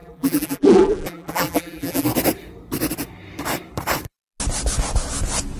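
Sketching sounds: a drawing tool scratching across paper in quick, short strokes, stopping briefly about four seconds in.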